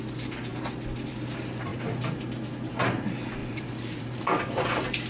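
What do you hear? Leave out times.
Cookware being handled at the stove: a few scattered clinks and knocks of pans and utensils, over a steady low hum.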